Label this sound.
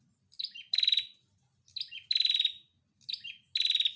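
songbird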